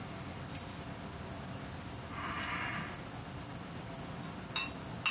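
A cricket chirping steadily, a high-pitched pulsing trill at about eight pulses a second. Near the end come two light clicks as a liqueur bottle is handled over a metal mixing glass.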